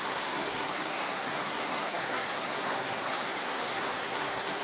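A small mountain creek rushing steadily over rocks.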